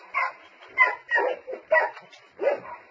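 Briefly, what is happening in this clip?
Dogs barking over and over in short, sharp barks at an irregular pace.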